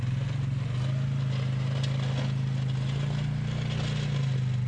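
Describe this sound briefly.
2018 Polaris Sportsman 570 ATV's single-cylinder engine running steadily, its pitch stepping up and down a few times with the throttle, as its Boss V-XT V-plow pushes and scrapes snow along a sidewalk.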